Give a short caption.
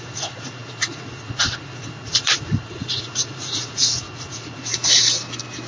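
Hands folding and rubbing down a thick, stiff paper binding piece on a tabletop: scattered sharp clicks and taps, with several short scratchy rubbing strokes as the folds are creased down.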